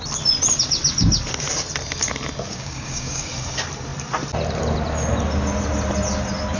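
Small birds chirping, with a quick trill of rapid notes about half a second in. There is a dull thump about a second in, and a low steady hum joins from about four and a half seconds in; all of it fades out at the end.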